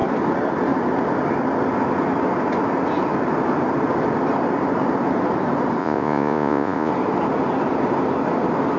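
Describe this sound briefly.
Steady cabin noise of a jet airliner in flight, heard from a window seat inside the cabin: a constant, even roar with a faint hum running through it.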